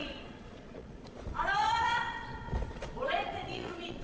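A voice on stage calling out without clear words: one long drawn-out cry about halfway through, then a shorter one near the end.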